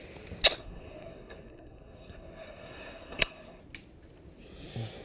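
A couple kissing: breathing through the nose with two sharp wet lip smacks, about half a second in and again nearly three seconds later.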